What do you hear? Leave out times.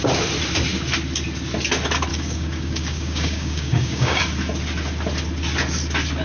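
Steady low hum of an engine running on a fishing boat, with scattered sharp knocks and thumps as tuna are hauled out of the hold and handled on the deck.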